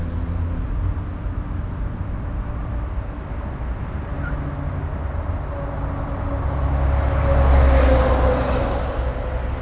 essen, berne street, traffic
Another recording of the traffic at Berbe Street. Here traffic coming out if the tunnel meeting traffic coming from a second lane with interesting texture on the street surface.
Projekt - Klangpromenade Essen - topographic field recordings and social ambiences
Germany, 8 June, 21:58